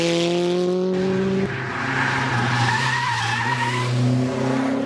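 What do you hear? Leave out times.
Classic race cars' engines revving hard through the gears elsewhere on the circuit: repeated rising pulls, each cut by a gear-change drop, with spells of tyre squeal.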